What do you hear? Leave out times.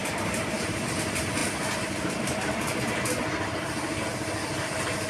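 Steady background hum of a running vehicle engine, with no distinct events.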